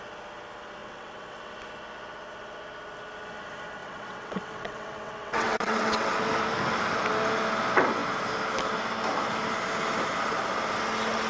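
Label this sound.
excavator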